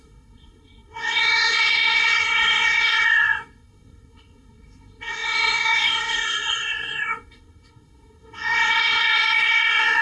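Ginger cat giving three long, drawn-out meows, each about two seconds long at a steady pitch that drops slightly at the end, with short pauses between them.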